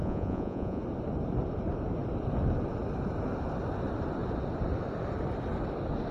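Ocean surf breaking and washing up the beach, with wind on the microphone: a steady rushing noise.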